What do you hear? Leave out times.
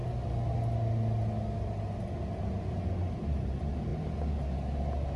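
Cabin sound of a NABI 42-BRT transit bus under way.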